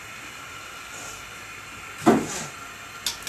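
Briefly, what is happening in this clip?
Luqaimat dough balls deep-frying in a pot of hot oil: a steady sizzling hiss, with a few sharp clicks and knocks of a metal wire skimmer against the pot.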